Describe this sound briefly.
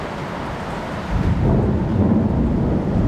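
Heavy rain falling steadily.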